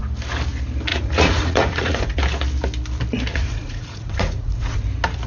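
Bare hands tossing sliced raw beef in a wet spice marinade in a bowl: soft squishing and rustling, with a few sharp taps against the bowl, three of them the loudest sounds. A low hum runs underneath.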